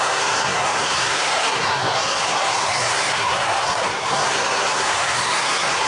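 Several electric 1:10 RC off-road buggies racing around a hall track: overlapping high motor whines that rise and fall as they accelerate and brake, over tyre noise. There is one sharp knock about three and a half seconds in.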